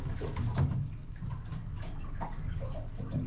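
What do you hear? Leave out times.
Water sloshing against a metal boat hull over a steady low rumble, with a few scattered knocks and clunks.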